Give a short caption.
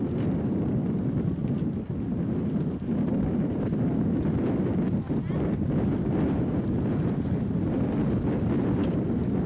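Wind blowing across the camera microphone.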